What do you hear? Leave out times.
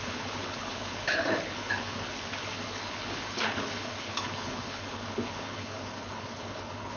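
Pork, shimeji mushroom and onion stir-fry sizzling steadily in a frying pan while it is stirred with chopsticks.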